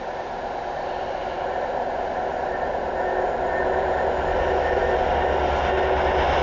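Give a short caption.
A CrossCountry passenger train passing close by on the line.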